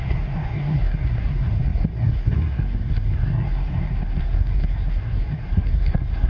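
Car driving along a paved road, heard from a camera on its front grille: a loud, steady low rumble of wind and road noise.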